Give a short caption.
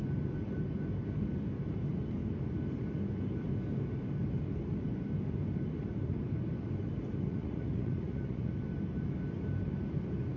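Steady cabin noise inside a Boeing 737-800 in flight: its CFM56-7B turbofan engines and the rushing air make a low, even rumble, with a faint steady high whine on top.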